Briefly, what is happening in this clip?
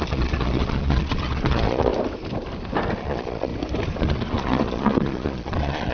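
Enduro mountain bike descending a rough dirt trail at speed: wind rushing over the microphone, tyres on dirt, and the bike rattling and knocking over roots and rocks.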